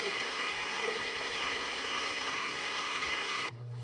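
Milling machine running with a small end mill cutting a slot into a wooden handle block: a steady high whine with several steady tones, which stops abruptly near the end.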